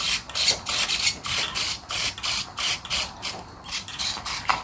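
Hard plastic toy car body and 3D-printed PLA chassis rubbing and scraping together as they are handled and pressed into place: a quiet run of short scratchy rubs, about three a second.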